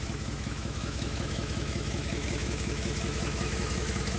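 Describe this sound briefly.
Chevrolet Z71 pickup truck's engine idling steadily, with a few brief sharp clicks now and then.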